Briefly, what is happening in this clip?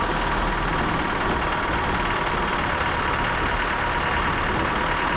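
Dacia Duster 4x4's engine running steadily, with a continuous rumble and a thin high whine through it.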